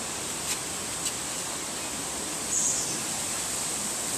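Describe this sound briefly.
Outdoor background ambience: a steady even hiss.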